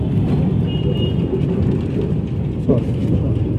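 Low, steady rumble of an old wooden-bodied tram car rolling slowly on its steel wheels along the rails as it is moved out of its berth.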